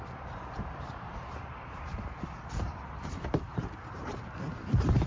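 Footsteps and handling knocks of a person moving about on a boat's deck, with the loudest knocks about five seconds in, over a steady low hum.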